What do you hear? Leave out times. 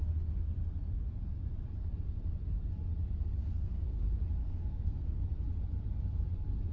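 Airliner cabin noise heard from a window seat: a steady engine and air-system hum with a faint held tone and a few knocks while taxiing.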